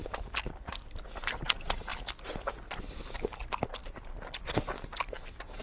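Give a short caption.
Close-miked eating: a person biting and chewing strawberries, cherry tomatoes and fried cubes, with wet mouth sounds and many irregular sharp clicks and smacks.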